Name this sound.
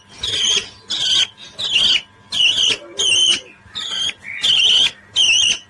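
budgerigar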